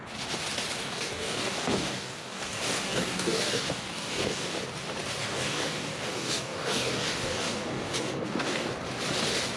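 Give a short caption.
Plastic trash bags rustling and crinkling as gloved hands pull open and dig through a clear bag of flattened cardboard, with many small crackles and scrapes.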